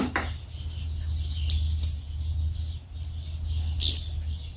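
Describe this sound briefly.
Hand ratchet wrench clicking in quick runs as a socket turns a bolt.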